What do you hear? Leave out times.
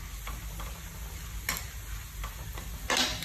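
Minced garlic frying softly in a pan, with a few sharp clinks and scrapes of a metal spatula against the pan.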